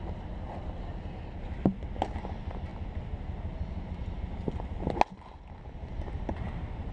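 Wind buffeting the microphone of an action camera mounted on a cricket stump: a steady low rumble. A few sharp knocks cut through it, the loudest about four and a half seconds in.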